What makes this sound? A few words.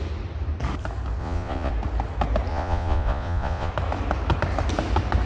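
footsteps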